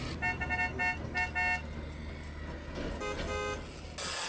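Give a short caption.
Huina remote-control toy dump truck driving over a board and through mud, with a steady run of motor and tyre noise.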